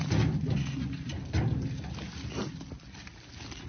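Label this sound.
footsteps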